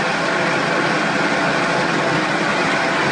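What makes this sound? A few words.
machinery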